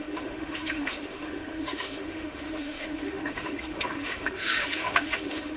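Paper pages of a handmade junk journal being flipped by hand: a run of soft papery swishes and rustles, the longest and loudest about four and a half seconds in, over a faint steady hum.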